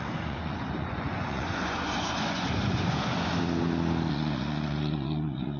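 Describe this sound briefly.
An intercity coach bus passing on the highway.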